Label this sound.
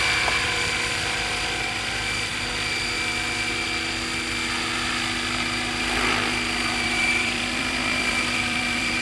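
RC helicopter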